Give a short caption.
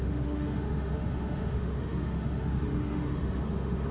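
Excavator engine running steadily with the hydraulics working, heard from inside the cab, as the arm and thumb drag a log.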